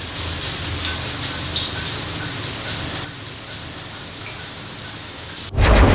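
Shower running: water spraying in a steady hiss, with faint high pips about twice a second. Near the end the spray breaks off for about half a second of louder, fuller rushing noise.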